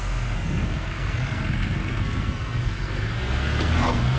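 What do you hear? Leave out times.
Suzuki Jimny engine running as it is driven over rough off-road ground. The engine note rises and falls several times with the throttle.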